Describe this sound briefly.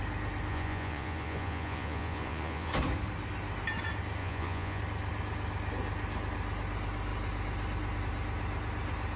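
Rear-loader garbage truck's diesel engine idling steadily, with a handful of short sharp thumps spread through as trash bags are thrown into the hopper.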